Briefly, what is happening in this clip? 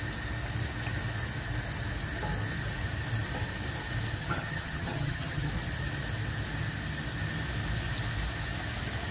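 Pişi dough rounds deep-frying in hot oil in an enamel pot: a steady sizzle scattered with small crackles and pops.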